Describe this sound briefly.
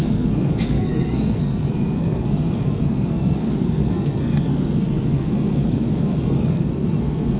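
Steady, low cabin roar inside an Airbus A330 in flight, from its engines and the air rushing past, heard at a window seat beside the wing.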